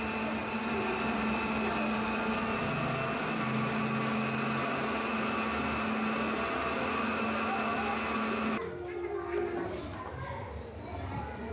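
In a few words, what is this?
blender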